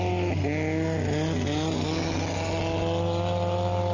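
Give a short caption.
Longtail boat engines running at speed, heard from aboard a longtail boat: a steady deep drone.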